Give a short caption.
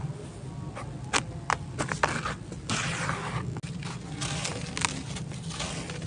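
Handfuls of dry, crumbly red dirt poured and crushed by hand in a basin.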